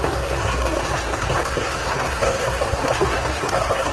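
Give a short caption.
Water of a stream running steadily, an even, unbroken flow.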